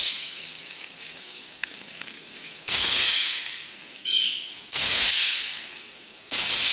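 Suppressed Ruger Mini-14 rifle in 300 AAC Blackout firing four single shots at uneven intervals. The rifle is firing Hornady 208-grain subsonic rounds, and each new shot is a sign that the action is cycling them with the silencer fitted.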